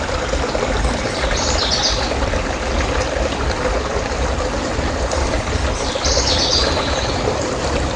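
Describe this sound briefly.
Shallow creek water trickling steadily over rocks.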